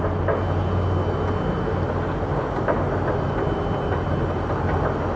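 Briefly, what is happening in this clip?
Steady low hum of the stove and kitchen.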